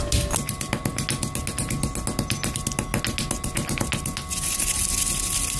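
Stone pestle pounding a wet green chilli masala in a black stone mortar: rapid, even knocks of stone on stone, about six a second, growing softer near the end.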